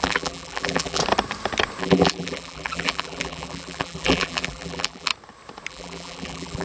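Irregular small water splashes, slaps and clicks, several loud ones in the middle of the stretch, over a faint steady background hum.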